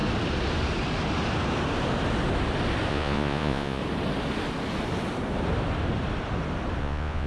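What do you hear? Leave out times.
Heavy surf breaking in rough seas, with strong wind blowing on the microphone: a dense, unbroken rush of noise.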